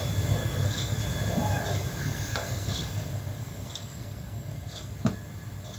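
Gas stove burner flame giving a steady low rumble while it heats a metal plate, with faint high ticks about once a second and one sharp click near the end.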